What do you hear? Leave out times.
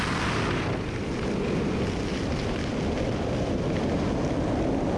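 Wind buffeting the microphone during a fast downhill run on groomed snow, a steady low rumble.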